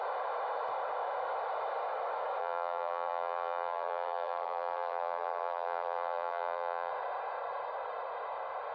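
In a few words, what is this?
radio static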